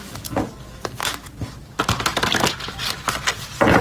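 A deck of tarot cards being shuffled by hand: irregular soft clicks and slaps of the cards against one another.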